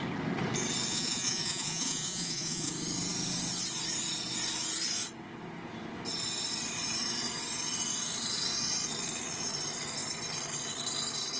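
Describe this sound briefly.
Large motor-driven grinding wheel grinding the steel blade of a butcher knife made from truck leaf spring: a steady hissing rasp of steel on the stone over a steady motor tone.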